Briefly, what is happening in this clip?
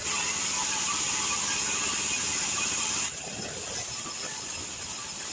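Sawmill band saw running steadily, its blade cutting through a log.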